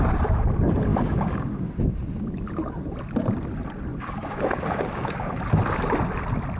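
Water splashing as a hooked fish thrashes at the surface beside an inflatable boat, with irregular knocks and rustling from the men moving in the boat; the sharpest hit comes about five and a half seconds in.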